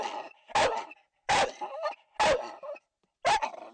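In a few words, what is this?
dog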